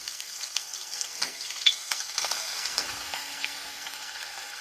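Ginger-garlic paste, cumin seeds and dried red chillies sizzling in hot oil in a metal kadhai, a steady hiss, with a spatula stirring and scraping against the pan and a few sharp clicks in the middle.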